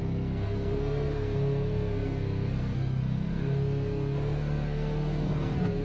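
Off-road vehicle engine working at low speed while crawling over rock, its pitch rising and falling a little as the throttle changes. A steady thin whine runs above it and drops out briefly about halfway through.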